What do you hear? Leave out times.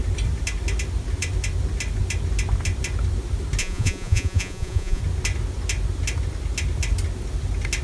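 Fire burning in a fireplace stove.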